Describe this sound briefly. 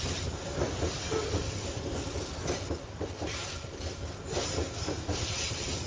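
Loaded coal hopper wagons of a long freight train rolling past: a steady heavy rumble with a continuous run of wheel clacks over the rail joints. The wheels give a thin squeal as they go through the curve.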